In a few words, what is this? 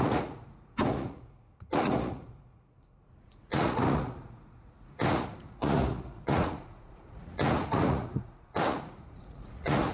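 pistol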